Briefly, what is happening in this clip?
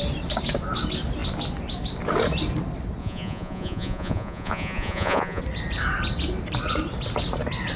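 A flock of house crows jostling over food: wings flapping in short flurries.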